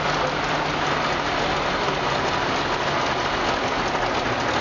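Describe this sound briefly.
Oliver HG crawler tractor's four-cylinder engine idling steadily.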